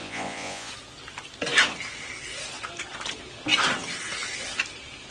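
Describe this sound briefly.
Squid cooking in thick balado chili sauce in a pan: a wet sizzle with a few sharp knocks or scrapes in the pan.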